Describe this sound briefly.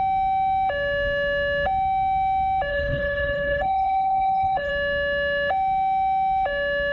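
Railway level-crossing warning alarm sounding from the crossing signal's loudspeaker.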